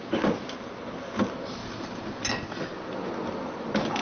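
Four sharp plastic clicks and knocks, about a second apart, from a plastic filler trim panel on a GMC Sierra's front end being pulled and flexed by hand against its retaining clips.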